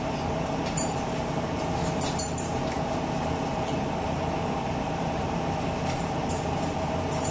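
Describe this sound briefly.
Forks clicking and scraping against plates now and then, over a steady mechanical hum with one constant tone.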